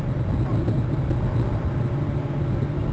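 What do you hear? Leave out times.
Steady low rumbling outdoor noise picked up by a nest camera's microphone, with a faint constant high-pitched electrical whine.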